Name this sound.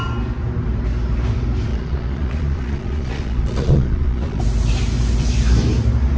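glass cup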